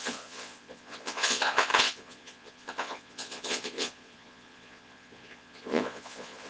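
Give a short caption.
A circular saw and its parts being unpacked from a cardboard box and handled on a wooden workbench: irregular clattering knocks and rustling of packaging.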